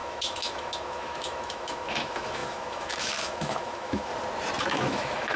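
Hands handling small plastic Bakugan toys and their packaging: scattered light clicks and rustles, louder about two and a half seconds in and again about four and a half seconds in.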